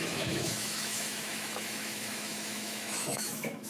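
Water running steadily for about three seconds, then stopping, followed by a small click.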